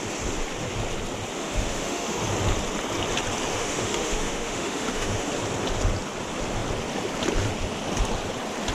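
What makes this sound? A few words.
stream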